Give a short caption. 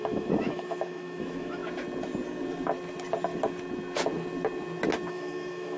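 Scattered small clicks and taps of a Vivo Y51 smartphone's plastic frame and internal parts being handled and pried apart during disassembly, over a steady low hum.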